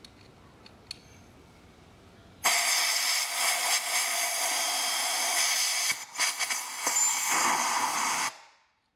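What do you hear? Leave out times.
Compressed-air blow gun hissing as it blows dirt out of the diesel engine's injector wells.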